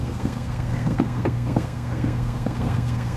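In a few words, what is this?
footsteps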